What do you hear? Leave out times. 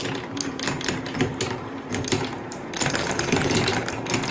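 Many glass marbles rolling and clacking through a wooden Cuboro block marble run, a dense rattle of rolling and clicking collisions.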